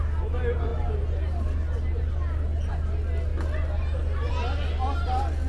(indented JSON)
{
  "title": "The May Fayre, The Street, South Stoke, UK - The concert band warming up",
  "date": "2017-05-01 12:51:00",
  "description": "This is the sound of the concert band warming up their instruments ahead of performing a variety of very jolly numbers to celebrate the 1st of May.",
  "latitude": "51.55",
  "longitude": "-1.14",
  "altitude": "47",
  "timezone": "Europe/London"
}